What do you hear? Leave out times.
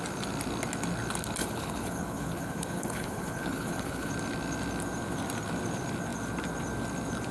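Cats eating dry kibble from trays: scattered faint crunching clicks over a steady outdoor background hum.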